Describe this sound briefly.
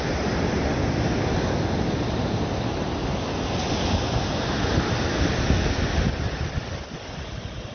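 Ocean surf breaking and washing up the beach, with wind buffeting the microphone.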